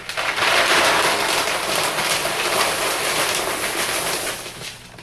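Dry mushroom substrate of hardwood fuel pellets and soy hulls pouring from a plastic bowl into a plastic grow bag: a steady rattling hiss of many small pellets that starts about half a second in and tails off near five seconds.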